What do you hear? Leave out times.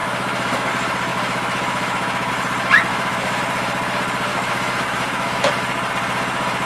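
Small gas engine of the sawmill idling steadily, with a few sharp knocks from a cant hook on the fir log.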